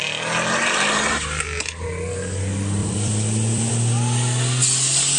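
Subaru Impreza WRX STI's turbocharged flat-four engine accelerating hard, with a short break in the note about one and a half seconds in, then revs climbing steadily before falling away near the end.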